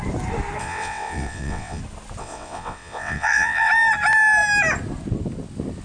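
Brahma roosters crowing twice: a fainter, lower crow starting just after the beginning and lasting about a second and a half, then a louder, higher crow about three and a half seconds in.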